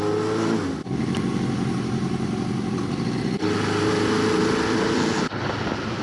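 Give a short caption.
Air-cooled inline-four motorcycle engine running on the road, with wind and road noise.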